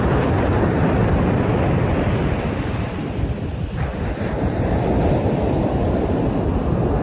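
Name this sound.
ocean surf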